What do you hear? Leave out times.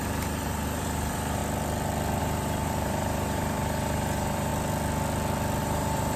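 De'Longhi Magnifica S Smart fully automatic coffee machine's pump running steadily as it brews coffee through the twin spout into two cups.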